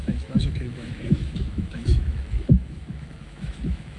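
Microphone handling noise as a live microphone is passed between hands and fitted onto a stand: a run of irregular low thumps and bumps with a few faint clicks.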